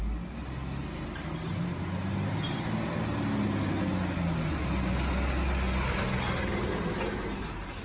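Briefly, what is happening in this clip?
A Garwood rear-loader garbage truck's diesel engine pulls up under load.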